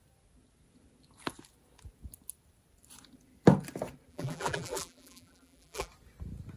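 Handling noise of a thin plastic tub held in the hand: a sharp click, scattered ticks, then the loudest crackling and crinkling a little past the middle, another click and a soft rustle near the end.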